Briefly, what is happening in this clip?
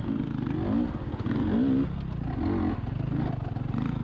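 Dirt bike engine running under constantly changing throttle, its pitch rising and falling as it picks over a rocky trail, with frequent knocks and clatter from the bike.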